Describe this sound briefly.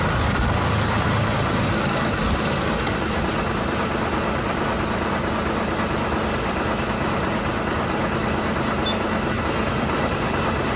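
Steady rumble and hiss of an idling vehicle engine.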